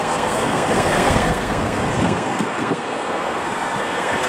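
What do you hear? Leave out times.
Dense city traffic heard from inside a moving car: engines and tyre noise.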